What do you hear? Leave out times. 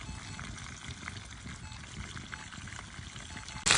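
Flour-coated chicken deep-frying in hot oil.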